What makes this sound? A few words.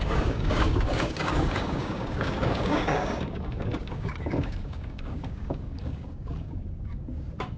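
sailboat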